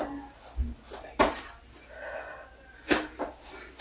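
Mostly quiet, broken by about four short, sharp breaths of a woman straining through plank-ups on a mat, the loudest about one and a half seconds in.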